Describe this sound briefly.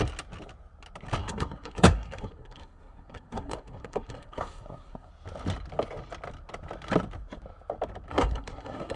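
Plastic dash bezel of a 2008 Jeep Grand Cherokee being pried loose with a plastic trim tool. Its retaining clips give a series of sharp clicks and snaps as they pop free.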